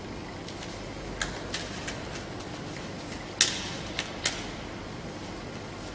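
Steady background hum of a large workshop, with a handful of short, sharp clicks and snaps from small objects being handled at a workbench; the loudest snap comes a little past the middle.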